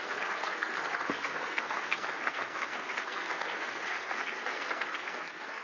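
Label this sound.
audience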